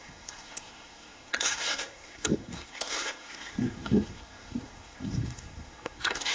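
Fish soup being ladled into a ceramic bowl: a few sharp clinks of a metal ladle against the pot and bowl, with soft plops and splashes as fish pieces and lemongrass drop into the broth.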